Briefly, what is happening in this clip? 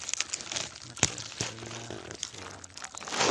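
Leaves and dry vegetation rustling and crackling close against a phone's microphone.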